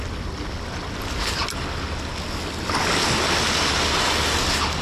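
Sea surf washing in, with one wave swelling up about three seconds in, over a steady rumble of wind on the microphone.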